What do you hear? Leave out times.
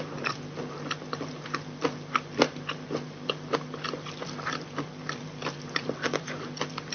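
Close-miked eating: crisp crunchy bites and wet chewing, in many short crackles.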